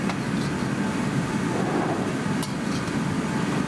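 Steady rushing background noise of a commercial kitchen, with a few light metal clinks as a perforated steel strainer ladle knocks against a steel bowl while draining oil, near the start and again about two and a half seconds in.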